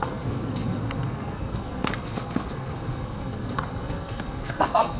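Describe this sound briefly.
Tennis rally on a hard court.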